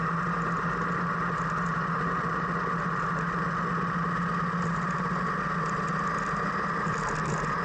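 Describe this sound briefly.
Car engine running at a steady, low speed, heard from inside the cabin as an even drone.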